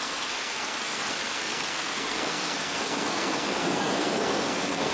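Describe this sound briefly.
Heavy rain pouring onto a river, a steady hiss.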